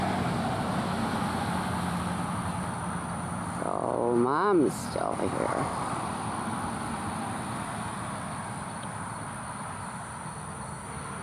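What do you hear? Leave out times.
A motor vehicle passing on a nearby road.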